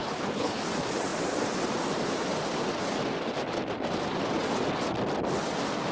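Wind blowing on the camera microphone: a steady, loud rushing hiss.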